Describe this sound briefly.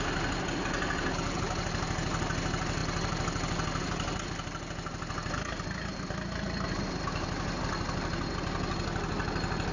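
1936 Fordson N tractor's four-cylinder side-valve engine idling steadily.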